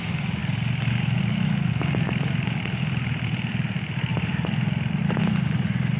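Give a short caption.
Distant diesel-electric locomotive approaching, its engine a steady low drone.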